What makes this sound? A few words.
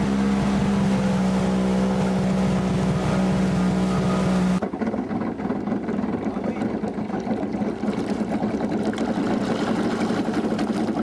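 boat engine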